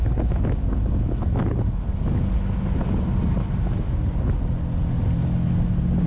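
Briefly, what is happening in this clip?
Ford Bronco engine running at a low, fairly steady speed on a rough off-road trail, its pitch shifting now and then with the throttle, with frequent knocks and rattles from the body and suspension over the bumps.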